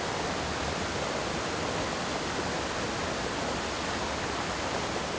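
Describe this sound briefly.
Steady rush of a waterfall and creek cascading over rock.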